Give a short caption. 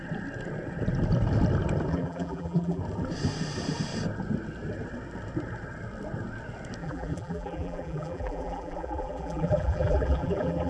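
Scuba regulator breathing heard underwater.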